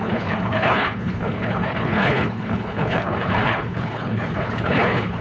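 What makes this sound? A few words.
concrete pour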